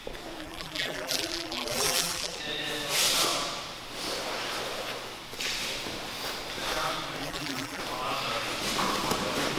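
Brazilian jiu-jitsu grappling on padded mats: thuds of bodies shifting and landing on the mat and rustling of heavy gi cloth, with voices talking throughout in a large echoing hall.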